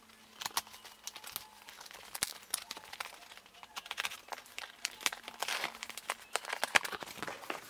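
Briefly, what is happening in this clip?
Cardboard shipping box being opened with scissors: tape and cardboard flaps scraping, crinkling and tearing, with a busy run of small clicks and rustles as the books inside are handled.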